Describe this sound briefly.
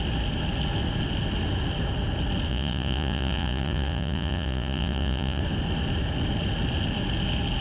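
Motorcycle riding along at a steady road speed: engine running with wind and road noise, steady throughout.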